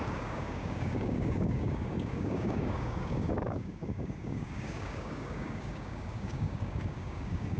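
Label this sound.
road traffic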